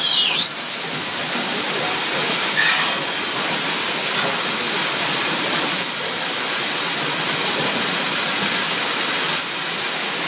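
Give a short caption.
Water-spray jets hissing inside a 5-gallon bottle rinsing and filling machine as the bottles pass through.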